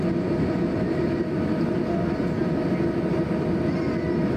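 Steady cabin noise inside a Boeing 737-800 on the ground: an even rumble with a constant low hum running through it.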